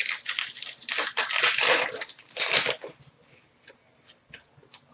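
Stiff trading cards from a 15-16 Upper Deck SP Authentic hockey pack slid and flipped against each other by hand: a run of dry, papery rustles and scrapes for about three seconds, then a few faint ticks.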